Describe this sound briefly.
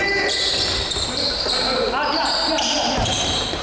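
A basketball dribbled on the hardwood floor of an indoor gym, its bounces coming in short runs, over the voices of players calling out on court.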